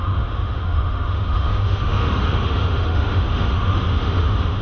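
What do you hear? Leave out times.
Airflow from paraglider soaring flight buffeting the harness-mounted camera's microphone.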